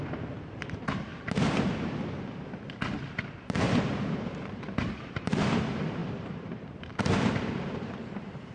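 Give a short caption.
Tufano Fireworks aerial shells bursting one after another in a night display.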